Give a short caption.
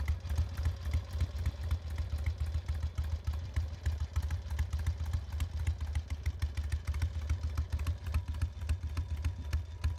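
Harley-Davidson XLH1000 Ironhead V-twin engine idling steadily, with a rapid, even exhaust pulse.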